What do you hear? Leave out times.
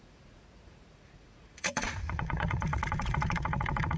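A firework going off at close range.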